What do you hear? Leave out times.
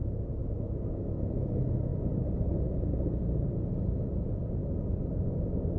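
Steady low rumble of road traffic and vehicle motion heard from a slow-moving vehicle on a busy road.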